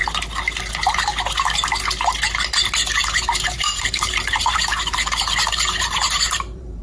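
A raw egg being beaten quickly in a bowl, with rapid clicking and scraping of the utensil against the bowl. The beating stops suddenly near the end.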